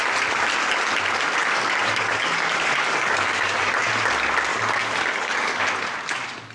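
Audience applauding: dense clapping that fades away about six seconds in.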